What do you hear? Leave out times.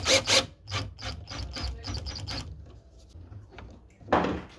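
Cordless drill driving a wood screw into a plywood shelf.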